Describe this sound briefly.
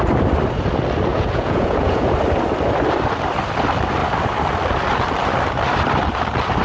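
Steady wind rushing over the microphone, mixed with the running noise of a moving vehicle.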